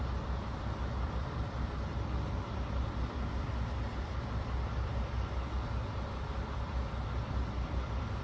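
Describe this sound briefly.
Steady low rumble of an idling vehicle engine under an even hiss, holding the same level throughout.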